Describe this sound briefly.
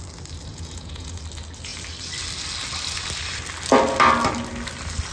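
Eggs frying in butter on a flat-top steel griddle.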